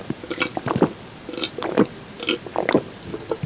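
A man gulping a drink from a glass mug: a string of short, separate swallows, roughly two or three a second.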